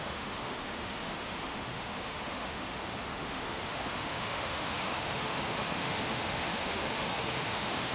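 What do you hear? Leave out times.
Small garden waterfall pouring over rocks into a koi pond: a steady rush of falling water.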